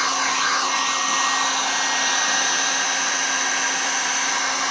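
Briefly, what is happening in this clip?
Electric heat gun running steadily, its fan blowing hot air with a constant hum over wet resin to push and spread it across the surface.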